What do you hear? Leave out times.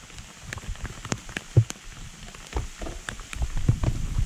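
Mountain bike rolling fast down a rocky, gravelly singletrack.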